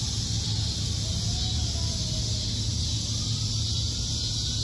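A steady, high-pitched insect chorus, such as cicadas or crickets, over a low, constant rumble.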